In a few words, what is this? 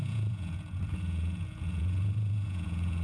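car engine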